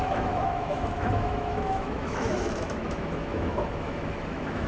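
Interior running sound of an Okinawa Urban Monorail (Yui Rail) 1000-series three-car train in motion: a steady rumble from the rubber tyres on the concrete guideway, with a steady whine that fades out about two seconds in.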